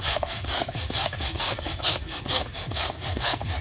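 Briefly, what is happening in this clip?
Hand balloon pump pushing air into a long spiral balloon.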